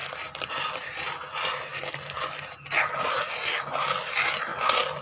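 Steel spoon scraping and stirring through milk against the bottom of a metal kadhai, in repeated strokes, as a cornflour mixture is stirred into the milk to thicken rabdi.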